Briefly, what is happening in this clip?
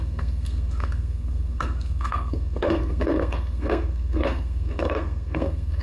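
Close-miked biting and crunching of a hard, dry red-and-black bar, with chewing. Crisp crunches are scattered throughout.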